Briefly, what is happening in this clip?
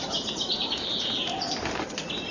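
Small birds chirping and twittering in short high phrases, with a scatter of small clicks.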